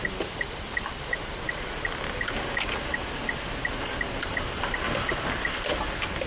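A car's turn-signal indicator clicking faintly and evenly, about three clicks a second, heard inside the cabin while the car turns; the clicking stops about five and a half seconds in. A few louder, irregular knocks sound over it, the loudest about five and a half seconds in.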